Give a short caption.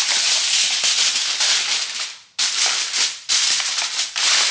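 Reynolds Wrap aluminum foil crinkling and crackling as hands press and crimp it down over the rim of a disposable aluminum baking pan. The crackle is dense and nearly continuous.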